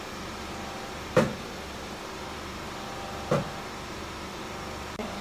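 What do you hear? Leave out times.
Steady low background hum with two short knocks.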